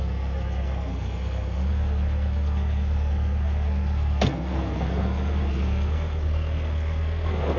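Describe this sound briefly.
Bobcat S150 skid steer's 46 hp Kubota diesel engine running, its pitch stepping up and down several times as the engine speed changes while the loader works its bucket and turns.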